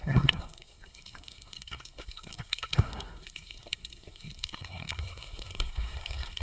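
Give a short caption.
Underwater sound of a scuba diver breathing through a regulator.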